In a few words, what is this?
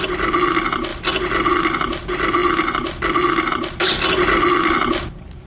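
drinking straw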